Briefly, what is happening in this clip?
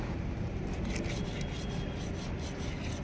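Quick, repeated scraping strokes of abrasive paper rubbed by hand along a chrome hydraulic cylinder rod, smoothing a brass weld repair over a scratch. A steady low hum runs underneath.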